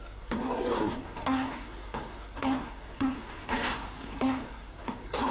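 A metal ladle scraping and knocking against an aluminium kadai as thick rava kesari (semolina sweet) is stirred with ghee. The strokes come about every half second, each with a short ring from the pan.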